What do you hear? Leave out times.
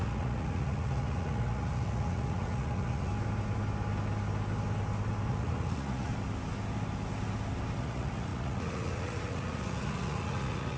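Yanmar 6CX-ET six-cylinder inboard marine diesel running steadily at cruising speed, with the rush of water and spray along the hull.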